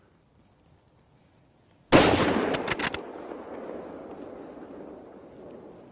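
A single close rifle shot about two seconds in, its echo rolling away over the next few seconds, with a few sharp clicks just after the shot.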